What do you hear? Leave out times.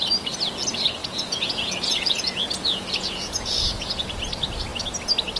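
European goldfinch singing: a long run of rapid, high twittering chirps.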